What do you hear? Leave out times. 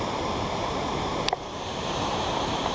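Steady rush of water pouring from a dam's open spillway gate into the tailrace.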